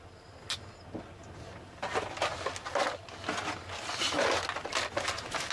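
Cardboard meal boxes being handled and set down on a compartment table, with irregular rustling and knocks of cardboard from about one and a half seconds in, after a single sharp click about half a second in.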